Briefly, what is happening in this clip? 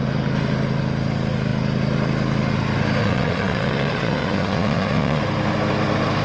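Zero-turn riding mower's engine running steadily as it mows through tall grass.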